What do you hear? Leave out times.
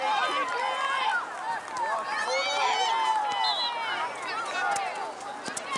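Several voices shouting and calling over one another at a youth soccer game: spectators and players yelling across the field.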